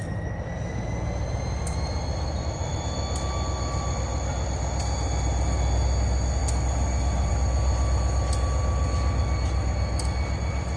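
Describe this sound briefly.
NYSW 3618, a Susquehanna diesel freight locomotive, pulling covered hoppers past and away.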